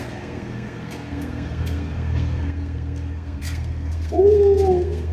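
Elevator arriving after being called: a steady low hum of machinery with a few light clicks, then, about four and a half seconds in, a louder short pitched sound as the doors open.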